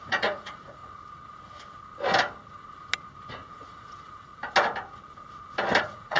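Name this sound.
sawmill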